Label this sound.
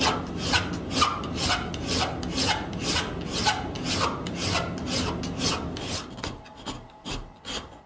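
hand file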